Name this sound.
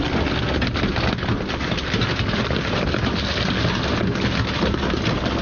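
garbage truck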